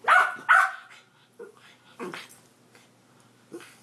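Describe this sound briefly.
Young West Highland White Terrier puppy giving short barks.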